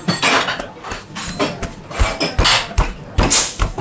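Kitchen work clatter: metal utensils and dishes clinking and scraping, then a run of five sharp knocks with a deep thud, about two a second, in the second half.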